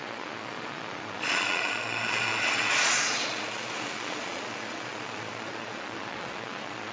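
Stationary Seibu 9000 series electric train humming at the platform, with a sudden loud hiss of released air about a second in that lasts about two seconds before fading.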